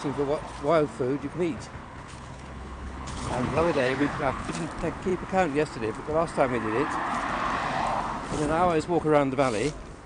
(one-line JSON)
{"title": "Walk Three: Wild food walk", "date": "2010-10-04 16:01:00", "latitude": "50.39", "longitude": "-4.10", "altitude": "67", "timezone": "Europe/London"}